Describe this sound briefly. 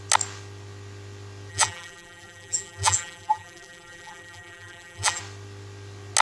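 Computer mouse button clicking: about a dozen sharp single clicks at uneven intervals, over a faint steady electrical hum.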